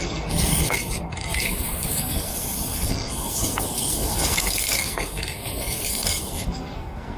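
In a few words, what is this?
spray can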